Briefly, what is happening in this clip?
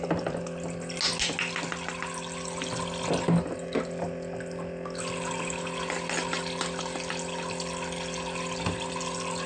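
A toy kitchen sink's pump hums steadily while water runs from its toy faucet into the basin.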